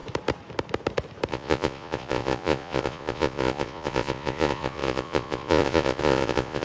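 Fireworks display going off: a dense run of rapid sharp bangs and crackles, thickest about five and a half seconds in, ending just before the end.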